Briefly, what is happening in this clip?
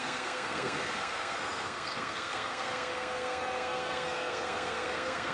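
Caterpillar hydraulic excavator's diesel engine running under load while digging, with a steady engine hum and whine.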